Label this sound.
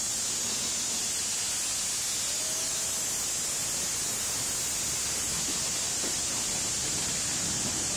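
steam locomotive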